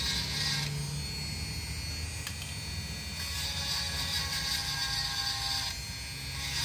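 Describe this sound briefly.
Handheld rotary tool running at high speed with a steady whine.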